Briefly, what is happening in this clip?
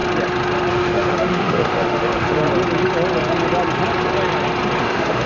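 WD motor plough's engine running under load as it pulls its plough through a stubble field.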